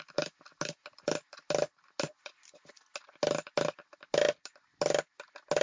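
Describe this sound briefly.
A hammer tapping the handle of a flat-tip screwdriver, driving it into a crack in a birch slab to pry out loose bark.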